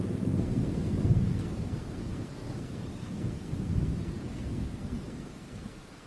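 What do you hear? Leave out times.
Thunderstorm: steady rain hiss.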